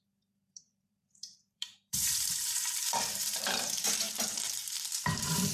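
Hot cooking oil sizzling in a frying pan, starting abruptly about one and a half seconds in after a few faint clicks. A spatula knocks against the pan near the end.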